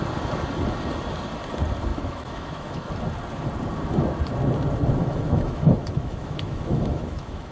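Rolling thunder rumbling over a steady hiss, swelling several times, with its sharpest and loudest clap about five and a half seconds in. It fades and then cuts off abruptly near the end.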